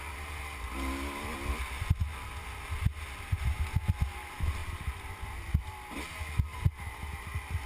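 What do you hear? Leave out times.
Off-road motorcycle engine revving up and down repeatedly as it is ridden hard over rough trail, heard from a helmet camera with heavy wind rumble on the microphone and frequent knocks from bumps.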